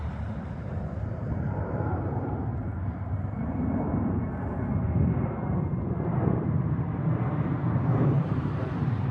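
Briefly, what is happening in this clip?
Jet airliner's engines running as it climbs out overhead after takeoff.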